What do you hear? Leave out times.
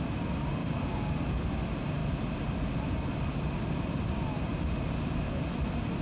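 Steady low rumble inside the cabin of an Airbus A380-861 taxiing on its Engine Alliance GP7200 engines, with a faint steady high whine over it. A few faint short squeaks sound over the rumble.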